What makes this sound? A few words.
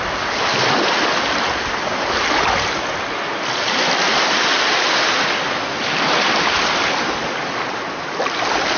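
ocean waves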